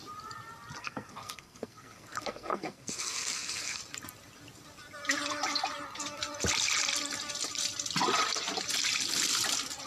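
Water splashing and trickling in a few bursts, with light knocks and clicks.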